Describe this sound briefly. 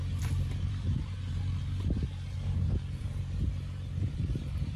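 A digging hoe chopping into dry earth several times, short dull strikes with some scraping of soil. A steady low engine-like hum runs underneath throughout.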